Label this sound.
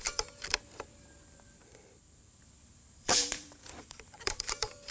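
air pistol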